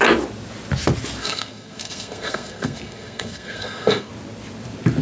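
Trading cards being handled: a few short taps and rustles of cards and plastic sleeves, the loudest a sharp tap just after the start and a heavier knock near the end.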